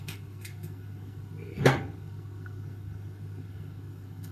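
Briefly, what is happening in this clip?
A steady low hum.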